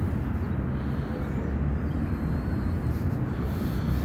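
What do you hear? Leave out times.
A cat purring with a low, steady rumble while being stroked.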